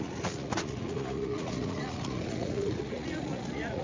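Busy street ambience: indistinct voices of passers-by over a steady rumble of traffic, with two sharp clicks about half a second in.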